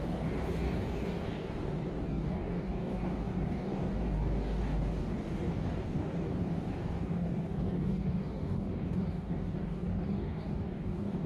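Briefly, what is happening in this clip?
Steady street traffic.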